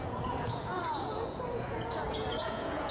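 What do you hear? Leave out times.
Basketball dribbled on a hardwood gym floor, with shouts and chatter of players and spectators ringing around a large gym.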